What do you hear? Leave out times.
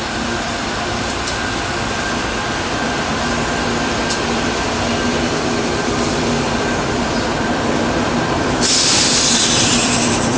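A freight train hauled by three diesel locomotives with coal hopper wagons approaches and passes, its engines' low drone building steadily louder.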